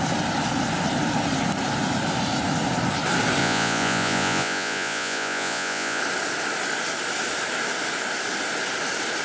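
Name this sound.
fumarole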